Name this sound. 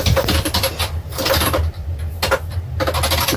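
clicking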